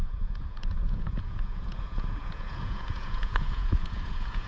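Wind buffeting an action camera's microphone, a fluctuating low rumble, with a couple of short knocks from the camera being handled on the rocks near the end.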